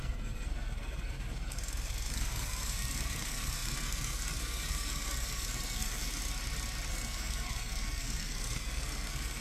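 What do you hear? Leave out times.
Command X-8 electric fishing reel's motor whining as it winds line.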